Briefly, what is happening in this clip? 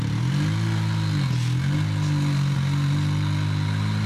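Can-Am Maverick X3's turbocharged three-cylinder engine running just after starting.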